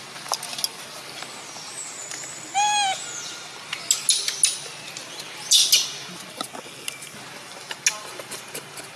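A monkey gives one short coo, rising then falling in pitch, about two and a half seconds in. It is followed by several sharp clicks and knocks, the loudest about five and a half seconds in.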